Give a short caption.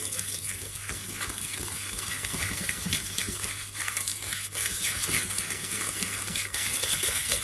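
Small wire whisk beating sugar and oil in a glass bowl: a steady, rapid scratching with light ticks of the wires against the glass.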